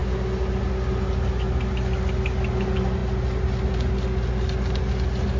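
A steady low mechanical hum, with faint light ticks and rustles from about a second in until near the end.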